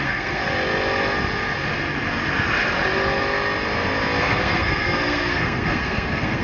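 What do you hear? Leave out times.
Zongshen RX3 (Corven Touring 250) motorcycle's single-cylinder engine heard up close, revving up and easing off again and again as it picks its way through slow traffic, its pitch rising in repeated sweeps through the gears.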